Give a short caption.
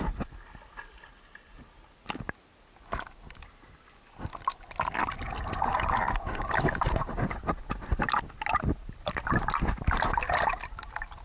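Seawater around a camera in a waterproof housing, heard underwater.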